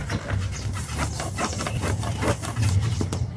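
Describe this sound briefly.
A long thin rolling pin (oklava) rolling out yufka dough on a wooden board: a continual run of light, quick clicks and rubbing strokes.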